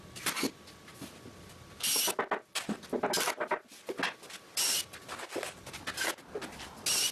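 Workshop handling sounds: a plywood panel and cordless drills being moved and set down on a plywood bench top, a series of short, irregular scrapes and knocks, louder from about two seconds in.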